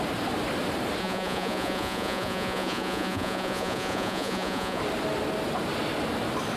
Bockenheim, Frankfurt am Main, Deutschland - frankfurt, fair, hall 9, moving staircases
Inside the fair hall 9. The sound of a big 4 level high double moving staircase rolling empty in the early morning hours.
soundmap d - topographic field recordings and social ambiences
Germany, 23 March 2012, ~07:00